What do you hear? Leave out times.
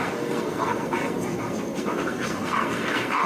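Dogs panting faintly in short breaths, hard-breathing from play-wrestling.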